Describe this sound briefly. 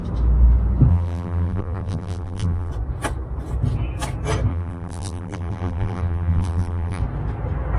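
Handling noise from taking apart an angle grinder: scattered clicks and light knocks of metal and plastic parts, with rubbing as the gear head and housing are gripped and worked apart by hand.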